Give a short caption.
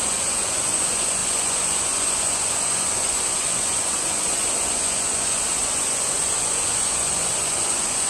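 Steady high-pitched hiss with a constant thin high whine running through it, unchanging throughout.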